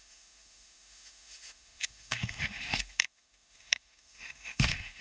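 Snowboard edge scraping and carving across groomed snow during turns: a long rough scrape about two seconds in and a shorter, sharper one near the end, with a softer rushing hiss between.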